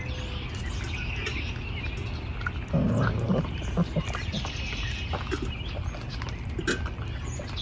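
Saint Bernard puppies eating kibble and jostling each other: faint scattered crunches and small clicks, with a short, low puppy vocalisation about three seconds in.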